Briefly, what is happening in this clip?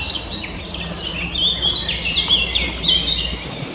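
Dense chorus of many songbirds singing at once, overlapping chirps and trills.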